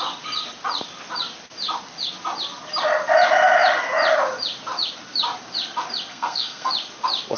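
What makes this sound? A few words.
rooster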